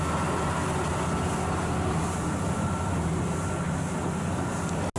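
John Deere tractor's diesel engine running steadily under load as it tows a loaded lime spreader, heard from on the spreader, with a rumble of the rig moving over the field. The sound cuts out for an instant near the end.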